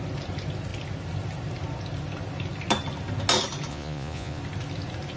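Cornflake-coated fish pieces deep-frying in hot oil in a steel kadhai: a steady sizzle with small crackles. A little past halfway come two sharp metal clinks, as the steel slotted spoon is set down.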